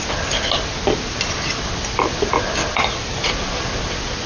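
Knife and fork cutting through a cabbage roll on a plate: faint, scattered clicks and scrapes of cutlery against the plate, the sharpest a little under a second in and about three seconds in.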